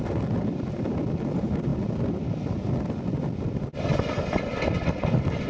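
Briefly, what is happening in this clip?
Voices of people chatting on a station platform.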